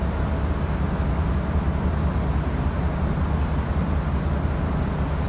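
A ship's engine running with a steady low rumble.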